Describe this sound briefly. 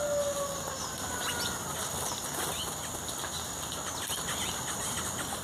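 Farmyard chickens clucking.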